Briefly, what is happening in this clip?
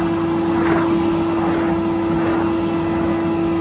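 Henry canister vacuum cleaner running with a steady motor hum, its floor tool pushed back and forth over a thick-pile rug, each stroke adding a short rushing sweep.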